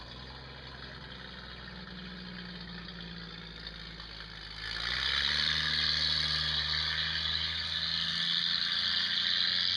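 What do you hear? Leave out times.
GM Futurliner's engine pulling away at low speed.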